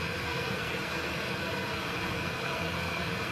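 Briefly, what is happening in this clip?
Kettle heating up toward the boil: a loud, steady rushing noise with a faint whine in it.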